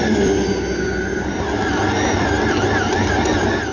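Kenwood stand mixer running at low speed, its flat beater working flour into a stiff butter-cookie dough: a steady motor hum with a faint wavering whine, falling away a little near the end.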